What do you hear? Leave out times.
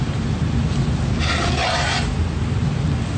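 Chef's knife slicing raw chicken breast into strips on a wooden cutting board: four slow drawn strokes, each a short rasping scrape of the blade through the meat and across the wood.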